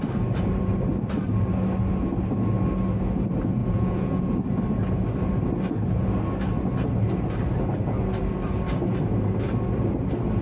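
JR 103 series electric train, motor car KuMoHa 103-3509, running along the line and heard on board: a steady motor and gear hum with scattered clicks of the wheels over rail joints.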